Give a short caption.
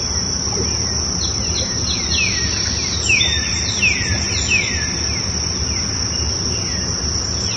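Nature ambience: a steady high insect chorus runs unbroken.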